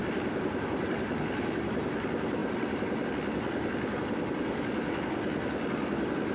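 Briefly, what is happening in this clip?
Portable concrete mixer running steadily, its engine-driven drum turning with a continuous mechanical rattle as it churns a mix of cement, sand and stone.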